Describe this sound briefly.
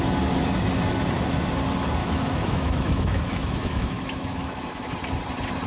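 John Deere tractor engine working hard under the load of a plough in the ground, running steadily.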